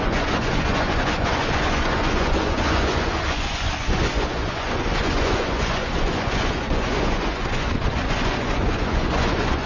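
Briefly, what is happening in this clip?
Loud wind noise buffeting the microphone at riding speed, with no clear engine note rising above it.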